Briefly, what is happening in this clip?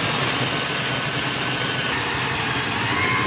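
Angle grinder with a cutting disc running and cutting into a sheet-metal battery case.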